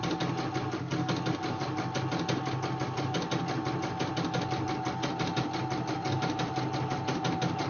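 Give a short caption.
CNY portable computerised embroidery machine stitching a design: a fast, even rattle of needle strokes over a steady motor whine.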